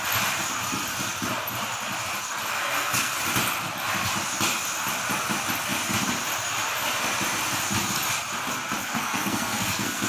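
Swerve-drive robot being driven around: its brushless drive and steering motors whir and its wheels roll on a concrete floor, with the noise rising and falling a little as it moves.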